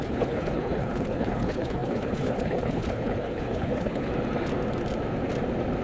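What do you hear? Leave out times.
Steady road noise inside a moving car's cabin.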